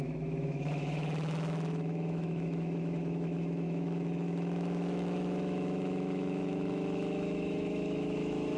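1966 Ford Mustang's engine through its Magnaflow exhaust under way, the exhaust note climbing slowly and steadily as the car gathers speed. A brief rush of hiss comes about half a second in.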